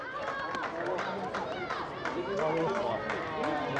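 Many voices at once, people talking and calling out over each other in open-air chatter, with a few short sharp knocks or claps among them.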